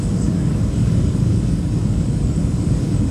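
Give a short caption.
Steady low rumble of cabin noise inside a Boeing 737-800 on approach with its flaps extended: airflow over the airframe and its CFM56-7B turbofan engines.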